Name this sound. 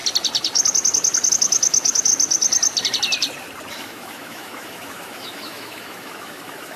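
songbird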